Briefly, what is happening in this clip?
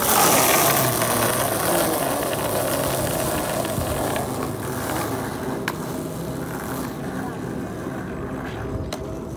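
Skateboard wheels rolling on rough concrete.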